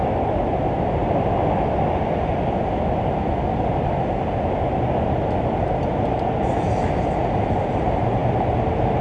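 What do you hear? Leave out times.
Steady rushing noise high up on a tower crane: wind over the microphone blended with the distant rumble of city traffic far below.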